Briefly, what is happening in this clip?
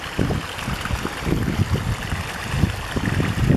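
Small stream of water pouring over a low ledge into a shallow pool: a steady rushing splash with irregular low gurgles.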